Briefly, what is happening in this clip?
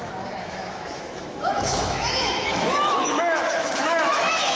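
A basketball bouncing on a hardwood gym floor amid game noise.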